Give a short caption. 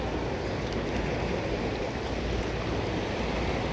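Steady rush of fast-flowing river water.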